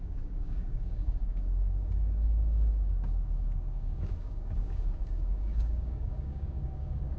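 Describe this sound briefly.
A car driving slowly, heard from inside the cabin: a steady low rumble of engine and tyres on the road that swells a little now and then.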